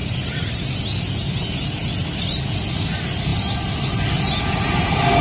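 Queensland Rail electric Tilt Train approaching at speed, its running noise building steadily and a whine rising near the end as it comes alongside. Under it is a steady low hum.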